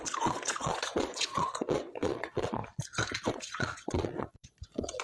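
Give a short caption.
Close-up crunching and chewing of mouthfuls of shaved ice, dense and irregular, with a spoon scraping frosty ice in a plastic tray; the crunching breaks off briefly a few times.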